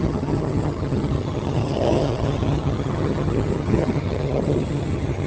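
Wind buffeting the microphone over small waves washing onto the shore, with a jet ski's engine running out on the water.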